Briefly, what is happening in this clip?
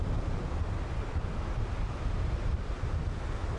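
Small breakers crashing and foaming up a pebbly sea beach.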